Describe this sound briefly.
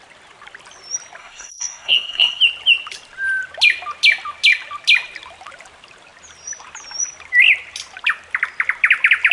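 Birds chirping and trilling, several different calls and quick rattling trills.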